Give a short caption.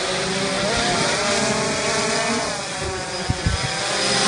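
DJI Phantom 2 Vision quadcopter in flight: the buzzing whine of its motors and propellers.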